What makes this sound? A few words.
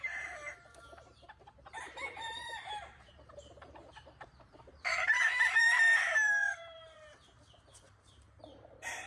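rooster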